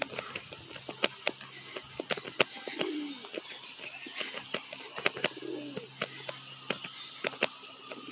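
A pigeon or dove cooing: a low call that falls in pitch, heard about every three seconds, four times in all. Many sharp, irregular clicks run underneath.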